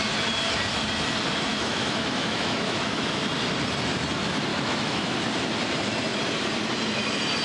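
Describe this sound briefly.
Auto-rack freight cars rolling past on the rails, a steady rolling noise of steel wheels on track.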